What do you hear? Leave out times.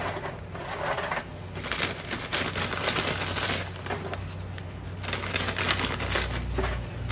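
Clear plastic bag crinkling in stretches with short pauses as a hand fills it with pieces of crisp baked chiffon cake rusk.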